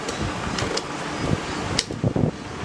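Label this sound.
air noise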